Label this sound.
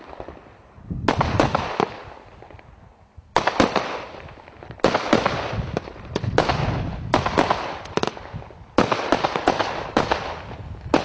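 fireworks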